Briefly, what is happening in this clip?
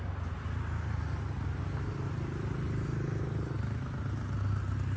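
A low rumble that swells and fades.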